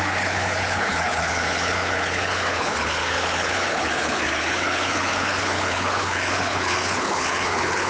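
Farm tractor diesel engine working hard as it drives through deep mud: a steady low drone that dips briefly a few times, over a dense noisy hiss.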